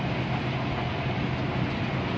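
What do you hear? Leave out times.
Steady engine drone and road noise heard inside a coach cruising on a highway, with a constant low hum underneath.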